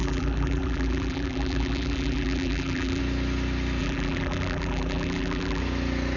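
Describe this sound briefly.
Fire skid's small engine-driven pump running steadily while the hose nozzle sprays a jet of water.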